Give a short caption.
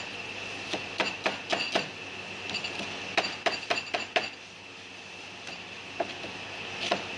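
Cleaver chopping an onion finely on a plastic cutting board.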